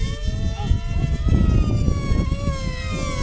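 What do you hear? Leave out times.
Several F3D pylon-racing model planes' small two-stroke glow engines screaming at high revs, their pitch sweeping up and down again and again as the planes pass on each lap, two or more at once. Gusts of wind rumble on the microphone underneath.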